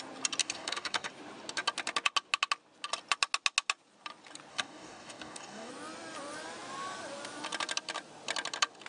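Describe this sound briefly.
Woodworking build sounds: fast runs of rattling clicks and separate sharp knocks as hardware is hammered into the timber frame.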